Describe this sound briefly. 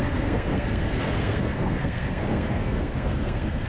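Wind rushing over the microphone of a camera on a moving mountain bike, a steady, loud low rumble.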